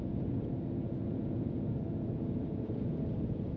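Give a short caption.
Steady rumble of a coach cruising at speed, heard from inside the cabin: engine hum and road noise.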